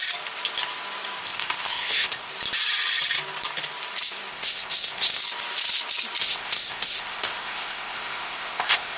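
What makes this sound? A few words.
drill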